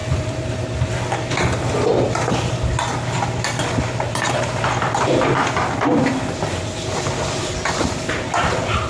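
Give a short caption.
Raw peanuts frying in shallow oil in a deep pot while being stirred with a metal slotted spoon. A steady sizzle runs under frequent clicks and scrapes as the spoon knocks the pot and rattles through the nuts.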